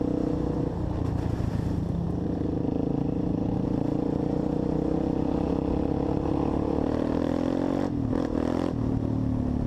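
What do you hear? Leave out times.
Sport quad (ATV) engine running under load while riding, its pitch rising and dropping several times with throttle and gear changes, with clatter from the rough ground.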